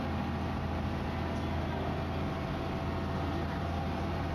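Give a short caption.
Diesel railcar's engine and running gear heard from inside the carriage as the train gathers speed.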